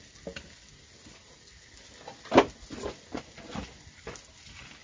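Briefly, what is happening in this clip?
Cooking over a fire: a utensil knocking and scraping in a pan over a faint steady frying sizzle.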